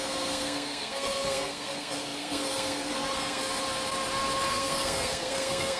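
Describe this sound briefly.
Small electric motor of a homemade micro router running with a steady whine while its bit mills letters into a chipboard sheet; a cutting hiss grows and fades as the tool is moved along the strokes.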